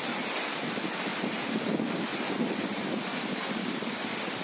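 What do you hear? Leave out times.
Heavy rain falling hard in a steady, unbroken downpour.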